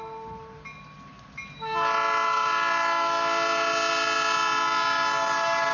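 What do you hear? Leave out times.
Cincinnati Eastern Railroad EMD GP15-1 locomotive's horn.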